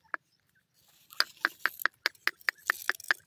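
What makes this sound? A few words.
francolin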